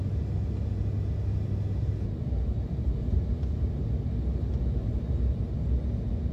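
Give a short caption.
Cabin noise of an Embraer 170 in flight, heard from a window seat beside its GE CF34 turbofan engine: a steady, loud low rumble of engine and airflow with a faint high whine.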